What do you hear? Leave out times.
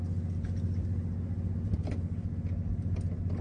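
Fishing boat's engine running steadily, a constant low drone, with a few faint light clicks over it.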